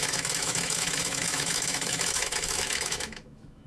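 Push-button electric dice roller running: two dice rattle rapidly against its clear plastic dome over a low motor hum, then stop about three seconds in.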